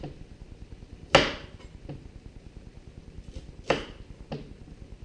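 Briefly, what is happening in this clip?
Knife chopping sweet potato into chips on a cutting board.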